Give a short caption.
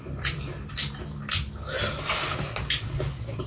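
A person chewing food close to the microphone: irregular wet mouth clicks and smacks.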